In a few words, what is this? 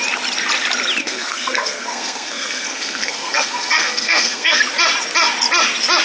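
animal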